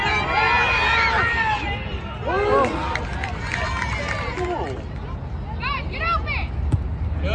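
Many voices calling and shouting over one another, with a string of short, high-pitched shouts near the end.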